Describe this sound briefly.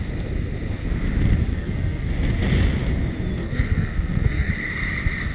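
Airflow buffeting the microphone of a camera on a paraglider in flight, a steady rumbling rush that swells and eases. A thin high tone comes and goes over it, sliding up and down in pitch.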